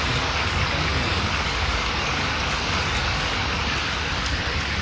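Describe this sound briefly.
Steady, even rushing hiss of a fountain's spray splashing down onto a pond, with a low rumble underneath.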